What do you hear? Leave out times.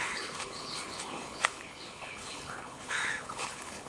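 Crows cawing.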